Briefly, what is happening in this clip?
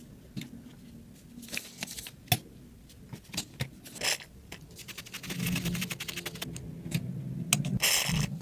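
Close-up, faint scraping and clicking of a thin metal pick working grime out of a smartphone's edge openings, with a dense rustling stretch of a stiff bristle brush sweeping over the phone's edge.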